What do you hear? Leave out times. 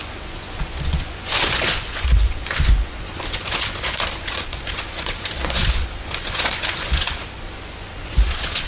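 Paper and plastic food wrapping crinkling and rustling in irregular bursts as it is pulled open by hand around fried tempura, with a few dull low bumps.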